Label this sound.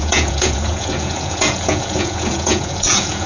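spoon on wok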